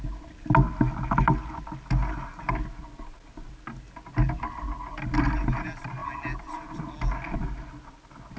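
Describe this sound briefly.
A king salmon being scooped into a landing net and thrashing in it at the side of a kayak.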